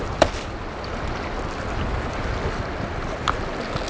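One sharp knock of a wooden club striking a netted salmon's head on the gravel, over the steady rush of a river. Near the end come two faint clicks as shears cut the fish's gills.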